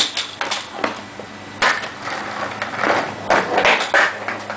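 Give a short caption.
Pogo stick bouncing on concrete.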